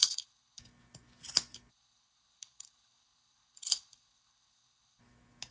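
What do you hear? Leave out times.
Fabric scissors snipping into the curved seam allowance of a sewn neckline facing, so that it lies flat.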